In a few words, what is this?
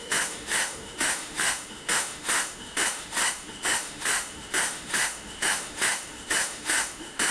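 air pump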